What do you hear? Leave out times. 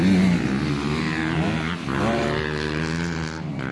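Motocross dirt bike engines revving hard, their pitch rising and falling over and over as the bikes race the track and take the jumps, with several engines overlapping.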